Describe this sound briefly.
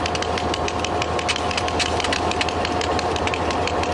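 Alco diesel locomotives idling at a standstill: a steady low drone with a high whine over it and a busy crackle of ticks.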